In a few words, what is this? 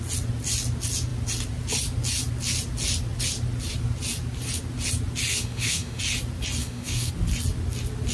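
safety razor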